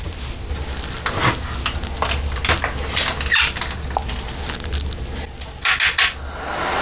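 Handling of a Milwaukee M12 mounting fan: scattered plastic clicks and squeaks as the battery is seated and the fan is turned. About six seconds in comes a quick run of sharp clicks as the speed dial is turned, and near the end the fan's airflow starts and rises.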